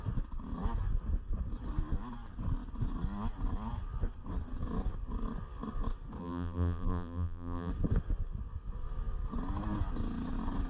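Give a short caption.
Yamaha dirt bike engine revving up and down again and again as the throttle is worked through tight turns, with rattling and knocks from the bike over rough ground.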